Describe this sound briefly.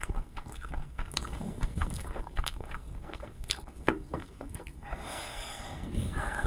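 Close-miked ASMR eating: a person biting and chewing food, with a steady stream of quick, sharp mouth clicks.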